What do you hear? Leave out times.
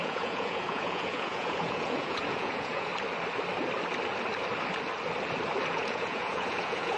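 Shallow stream running over rocks.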